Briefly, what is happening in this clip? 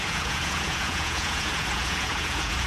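Steady splash and trickle of running water in a koi pond.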